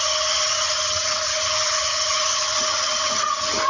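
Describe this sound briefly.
Pet blower dryer running steadily through its hose: a loud rushing air hiss over a steady motor whine.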